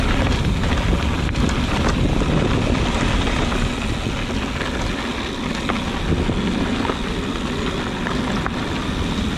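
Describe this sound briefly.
Wind rushing over the microphone of a Motobecane HAL Boost Eagle mountain bike ridden at speed, with the tyres rolling over rock and gravel and scattered clicks and rattles from the bike.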